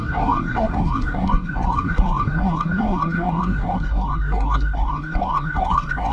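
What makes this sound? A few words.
ambulance siren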